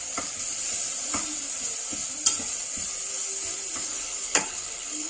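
Green masala paste and onions frying in oil with a faint steady sizzle, stirred with a metal slotted spatula in a pressure cooker pot. The spatula gives a few sharp clinks against the pot wall, the clearest about two and a half seconds in and near the end.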